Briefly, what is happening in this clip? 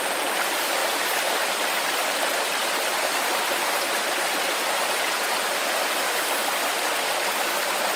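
Mountain stream running into a rock pool: a steady rush of water.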